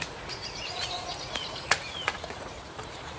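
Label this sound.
bamboo knocking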